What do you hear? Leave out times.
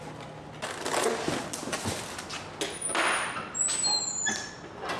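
Work clatter in a food factory: a string of irregular knocks, taps and scrapes of items being handled.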